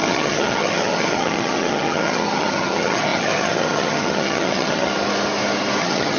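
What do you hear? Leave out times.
Gas-powered leaf blower running at a steady throttle, its engine humming evenly under the rush of air as it blows dry leaves across grass.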